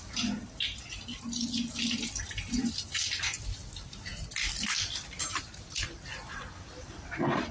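Water dripping and splashing irregularly onto a wet tiled floor from a freshly hosed rug, with a few sharper splashes about halfway through and near the end.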